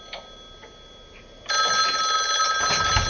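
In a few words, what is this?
telephone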